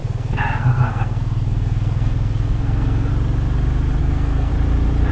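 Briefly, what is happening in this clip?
Motorcycle engine running as the bike is ridden along.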